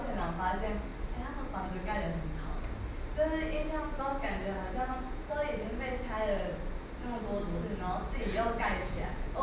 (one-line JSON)
{"title": "tamtamART.Taipei, Taipei City - Forum", "date": "2013-06-16 17:03:00", "description": "Forum, Share hiking eastern Taiwan environmental changes and problems, Sony PCM D50 + Soundman OKM II", "latitude": "25.05", "longitude": "121.52", "altitude": "24", "timezone": "Asia/Taipei"}